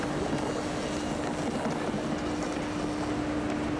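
A steady, even, machine-like rumble and hiss with a constant low hum running through it.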